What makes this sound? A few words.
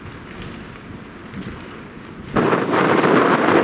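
wind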